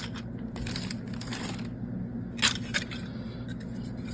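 Plastic bag crinkling as the plastic model-kit parts on their sprues are tipped out of it, with two sharp clicks a little past halfway as the parts knock together.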